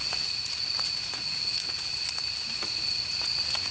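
Steady night chorus of crickets, a continuous high trill, with a scattering of short, sharp clicks and crackles over a low rumble.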